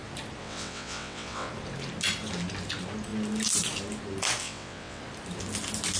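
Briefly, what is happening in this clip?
Close-up eating sounds of a saucy seafood boil: wet lip smacks, chewing and sucking sauce off fingers, and the cracking and peeling of shellfish shells, heard as a scatter of short sharp clicks and smacks.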